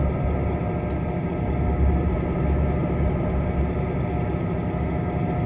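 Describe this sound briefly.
Steady engine hum carried through the water to an underwater camera, with a low throb that swells and fades unevenly.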